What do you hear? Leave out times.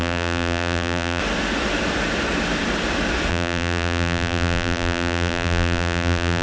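Hong Kong Peak Tram fifth-generation funicular car running on its rails.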